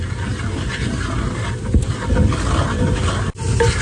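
A wooden spoon stirring and scraping a flour-and-ghee roux in a cast-iron skillet, the roux sizzling as the flour cooks. The sound cuts out for an instant near the end.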